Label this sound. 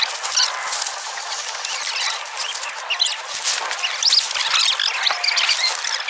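camping gear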